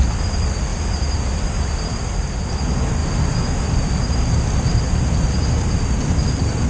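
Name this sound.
insects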